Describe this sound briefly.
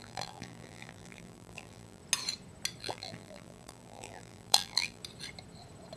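Metal spoon clinking against a glass jar of spaghetti sauce as it is scooped out and eaten, with a few sharp clinks among lighter taps. Soft chewing and lip-smacking sounds come between the clinks.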